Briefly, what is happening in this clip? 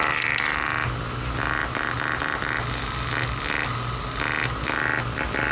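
Small USB aquarium air pump, a simple DC-motor pump, running with a steady buzz.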